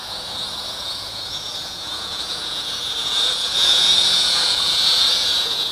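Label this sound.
drone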